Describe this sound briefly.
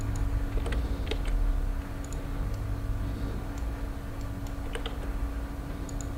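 Scattered clicks of a computer mouse and keyboard keys, a few at a time, over a steady low hum.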